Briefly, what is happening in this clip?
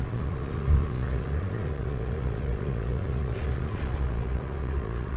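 A steady low hum runs throughout.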